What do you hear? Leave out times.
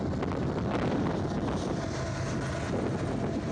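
Freight train passing close: steel wheels rolling over the rail under double-stacked container and trailer well cars.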